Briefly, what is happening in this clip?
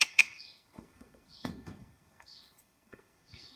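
Small birds chirping.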